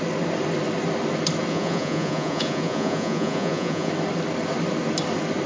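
Potato balls deep-frying in a pot of hot oil, a steady sizzle of bubbling oil. Three short sharp ticks are spread through it.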